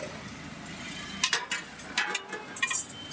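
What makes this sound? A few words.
steel plates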